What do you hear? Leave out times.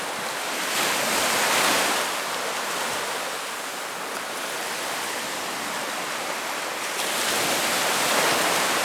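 Black Sea surf breaking on the beach.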